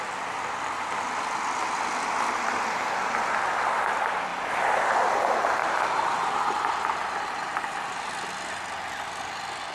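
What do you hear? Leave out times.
American crow cawing.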